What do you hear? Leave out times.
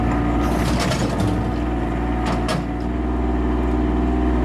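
Kubota tractor's diesel engine running steadily while its front-end grapple works into brush.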